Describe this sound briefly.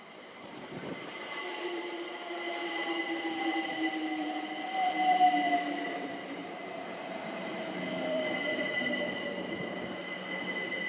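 London Overground Class 378 electric multiple unit running into the platform and braking to a stop.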